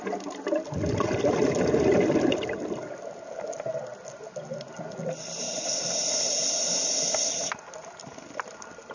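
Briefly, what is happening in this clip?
Scuba regulator breathing underwater.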